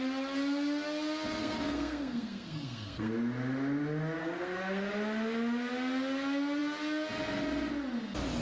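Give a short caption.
Triumph Street Triple's three-cylinder engine on a dynamometer run.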